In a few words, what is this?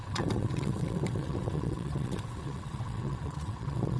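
boat engine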